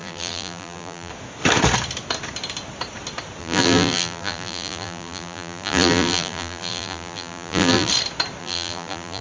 Sound effects > Other mechanisms, engines, machines
saw4pullfail
Partner 351 chainsaw pulling over but not starting, two pulls causing it to pop once. Recorded with my phone.